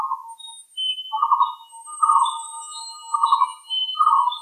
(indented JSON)
{
  "title": "bird in NCTU, playaround soundscape - Strange bird in NCTU Campus, playaround soundscape",
  "description": "This piece is my first practice in the Soundscape course conducted by sound artist Liu, Pei-wen in Playaround workshop, 2008.",
  "latitude": "24.79",
  "longitude": "121.00",
  "altitude": "87",
  "timezone": "GMT+1"
}